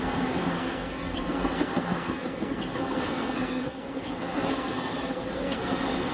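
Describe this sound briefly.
Approaching passenger train's horn sounding four blasts, each a chord of steady tones, the third the longest.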